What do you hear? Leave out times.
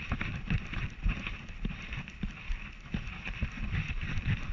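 Handling noise from a camera strapped to a dog's harness: irregular low thumps and rumble from the dog's movement, with wind on the microphone and a steady high hiss behind.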